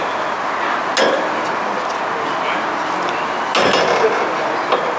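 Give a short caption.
A few scattered sharp clicks and knocks at irregular intervals over a faint steady hiss.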